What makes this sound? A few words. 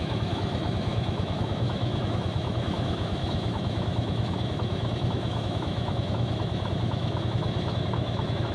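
thresher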